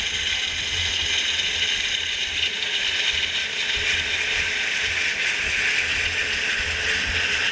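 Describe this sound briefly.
Coast Guard helicopter hovering directly overhead: steady, loud rotor and turbine noise with a faint high whine and a fast low beat from the rotor.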